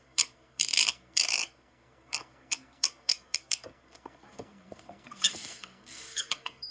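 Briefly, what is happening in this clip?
An agitated female prairie dog in her first heat being handled in a fleece blanket and put into a wire cage.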